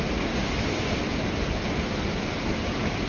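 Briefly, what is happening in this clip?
Steady rushing of a large waterfall and its spray.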